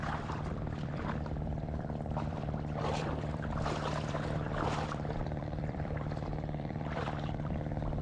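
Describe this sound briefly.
An engine running steadily, a low hum with even overtones that does not change in pitch.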